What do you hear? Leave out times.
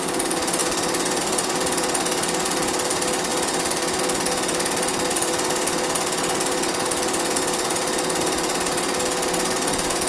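Film projector running: a steady mechanical clatter from its film-advance mechanism with a low hum underneath, unbroken throughout.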